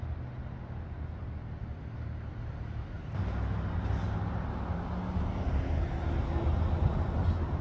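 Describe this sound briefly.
Street traffic.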